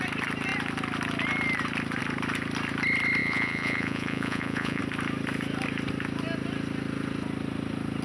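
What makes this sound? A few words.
shouting voices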